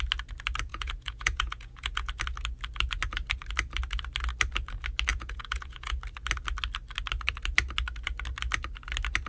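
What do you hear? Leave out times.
Continuous fast typing on a Cloudline TKL mechanical keyboard with broken-in Cherry Vintage Brown switches, an aluminium plate and GMK Blot keycaps: a dense, even stream of key clicks and clacks, over a faint steady low hum.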